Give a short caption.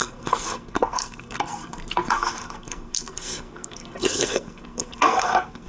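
Close-miked chewing and biting of spoonfuls of ppogeuli, crushed Shin Ramyun boiled in a pot.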